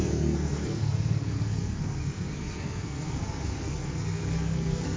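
A motor vehicle engine running steadily with a low hum, over general road traffic noise.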